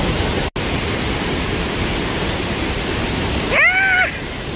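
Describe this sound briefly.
Waterfall rushing: a steady, even wash of falling water.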